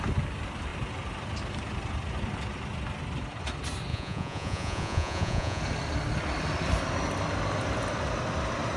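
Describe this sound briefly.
Heavy truck's diesel engine running as the truck pulls slowly away at low speed.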